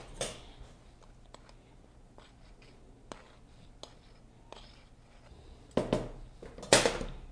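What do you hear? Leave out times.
A spoon scooping cheese powder, clicking and scraping against a cup and container. There are a few light clicks.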